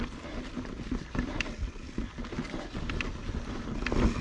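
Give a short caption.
Mountain bike rolling fast over rocky dirt singletrack: tyre noise on dirt and stone with frequent sharp clatters and knocks as the bike hits rocks, over a low rumble.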